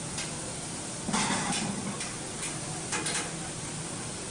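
Food frying on a large round Mongolian-grill griddle: a steady sizzle, with the cooks' utensils scraping and clacking against the hot griddle as they stir and push the food around. The clatter comes in short sharp strokes, busiest about one and a half seconds in and again around three seconds in.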